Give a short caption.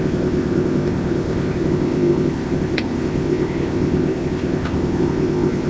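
Steady low hum of the Chevrolet Optra's engine idling, heard from inside the cabin.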